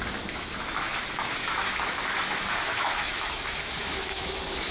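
Water and foam from a WashTec SoftCare 2 Pro car wash gantry's FoamSensation foam curtain pouring and spattering onto a car, a steady rain-like splashing hiss that grows louder about a second in. A steady machine hum joins near the end.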